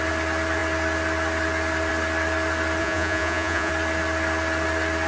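Steady electrical hum with a constant hiss: the recording's own background noise. It drops out completely for a moment about a quarter of half a second in.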